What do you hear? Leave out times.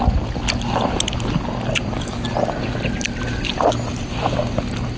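Cow grazing in dry grass: scattered soft crunches, clicks and rustles as its muzzle works at the ground, over a faint steady low hum.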